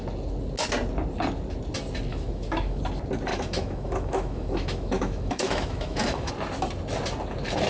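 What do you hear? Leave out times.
Scattered light clicks, taps and knocks of gear being handled on a wooden camp table: a small electric hot plate set down and its power cord plugged into a portable power station. A steady low rumble runs underneath.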